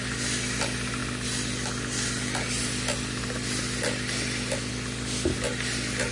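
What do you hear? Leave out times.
Fine bubbles fizzing in freshly filled aquarium water, over a steady low hum.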